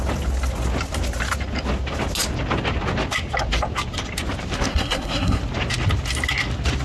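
Scattered light metallic clicks and clinks as a socket is worked off the VANOS cam-adjuster bolt and the timing chain is lifted and handled on a stripped BMW N62 V8, over a faint low hum.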